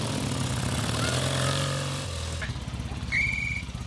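Motorcycle-and-sidecar engines running at low speed, a steady low drone that gives way about two seconds in to a quicker pulsing engine beat. A short high steady tone sounds once a little after three seconds.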